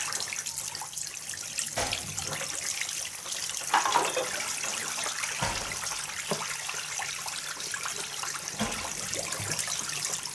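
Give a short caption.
Running water splashing steadily into a plastic basin as bowls are hand-washed and rinsed, with occasional short knocks of dishes being handled.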